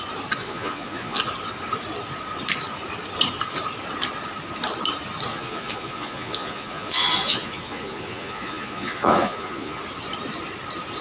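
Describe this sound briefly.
Metal spoon scraping and tapping in a ceramic bowl of rice as food is scooped and mixed: scattered small clicks.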